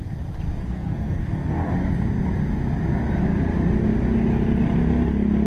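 A motor vehicle's engine approaching, growing louder from about two seconds in to a peak near the end.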